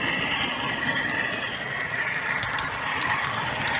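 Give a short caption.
Model train running along the layout's track, heard from on board: a steady motor-and-gear whine with scattered sharp clicks from the wheels on the rails.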